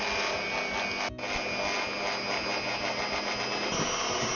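Electric hand mixer running steadily, its twin beaters whipping egg whites into foam in a glass bowl. The motor whine steps up slightly in pitch near the end.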